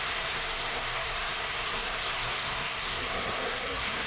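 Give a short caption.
Spice-coated chicken breasts frying in melted butter in a skillet, sizzling with a steady hiss.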